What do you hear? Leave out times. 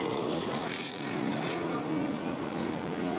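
Trans-Am race cars running at speed past on the straight, one after another. Each engine note falls in pitch as the car goes by, and several cars pass in succession.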